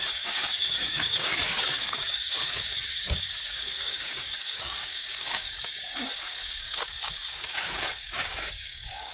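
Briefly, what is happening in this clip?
Steady, high-pitched insect drone, typical of crickets or cicadas, with scattered scrapes and rustles of dry bamboo leaves as a machete digs at a bamboo clump's roots.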